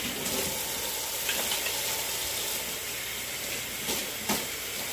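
Kitchen sink tap running steadily while hands are washed under it: an even hiss of water, with a small knock about four and a half seconds in.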